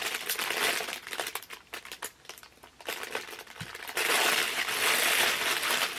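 Packaging crinkling and rustling as a sweater is unwrapped and handled, with a louder stretch of crinkling about four seconds in.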